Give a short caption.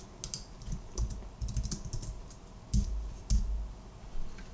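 Computer keyboard keystrokes and clicks: a scattered run of key presses.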